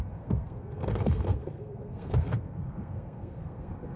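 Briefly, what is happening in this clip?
Giant pumpkin cracking and crunching under an Asian elephant's feet as its rind splits open: a scattering of sharp cracks.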